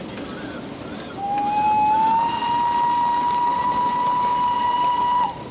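Narrow-gauge steam locomotive's whistle giving one long blast of about four seconds, starting near a second in, sliding up a little in pitch as it opens and dipping as it closes, over the steady running noise of the 600 mm forest-railway freight train.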